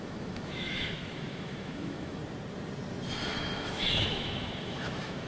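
A karateka's short, forceful breaths timed with the techniques of the Tekki Nidan kata, coming about half a second in, again around two and a half to three and a half seconds in, and near the end. Two sharp knocks fall with the later breaths, the louder one about three and a half seconds in.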